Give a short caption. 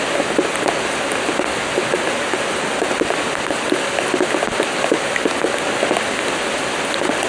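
Rain falling on a surface: a steady hiss with many irregular drop ticks and patters, some noticeably sharper than others.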